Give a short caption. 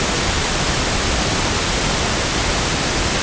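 Steady, even hiss of background noise with no other sound: the noise floor of the voice recording.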